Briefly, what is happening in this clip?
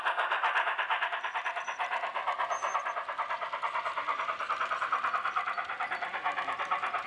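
HO-scale model steam locomotive's sound decoder (an IHC 2-10-2 with a Tsunami 2 sound card) blowing its whistle.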